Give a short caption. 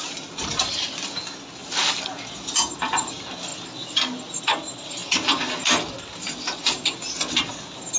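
Handling at a padlocked metal grille gate: a scatter of small metallic clicks and clinks.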